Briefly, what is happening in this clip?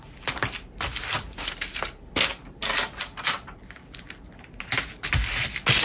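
Hand-packing sounds from silver foil bubble mailers, paper and labels: irregular light taps and clicks as items are set down and handled.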